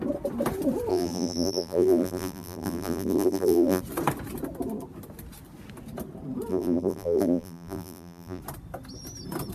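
Pigeons cooing in a loft: overlapping low coos that come and go, quieter for a moment in the middle, with a brief high chirp twice.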